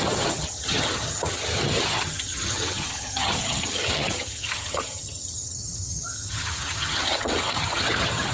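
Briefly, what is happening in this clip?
Footsteps and rustling as someone pushes through dense ferns and brush. The noises come in irregular short scrapes.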